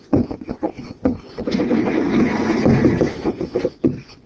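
Stylus writing by hand on a tablet or interactive board: light taps and scratches as the letters go down. A longer stretch of rustling noise comes about halfway through, with one sharp knock in it.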